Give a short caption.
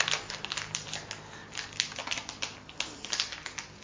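Small clear plastic bag crinkling and crackling as it is worked open by hand, in many quick irregular crackles.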